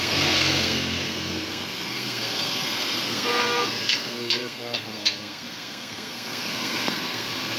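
Jalebi batter frying in a wide pan of hot oil: a steady, loud sizzling hiss. About three and a half seconds in there is a brief horn-like tone, followed by a few sharp clicks.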